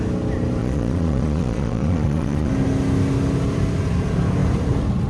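Chrysler 300C's 5.7 L HEMI V8 running steadily while cruising, heard from inside the cabin: an even, low engine drone with no rise or fall in pitch.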